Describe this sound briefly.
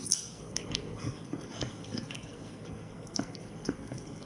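Metal spoon scraping and clicking inside a cooked crab shell as the meat and fat are scooped out, with small crunches and chewing.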